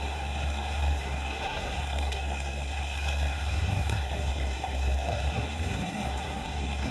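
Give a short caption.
Underwater ambience picked up by a dive camera: a steady low rumble with an even hiss and scattered faint clicks.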